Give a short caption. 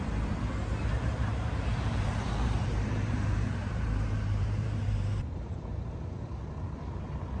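Street traffic noise: a steady wash of passing road vehicles with a low engine drone underneath.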